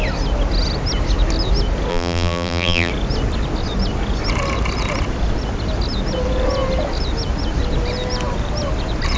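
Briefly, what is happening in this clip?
Domestic mallard-type ducks quacking now and then, a few short harsh calls, over a steady background of many small high chirps from other birds.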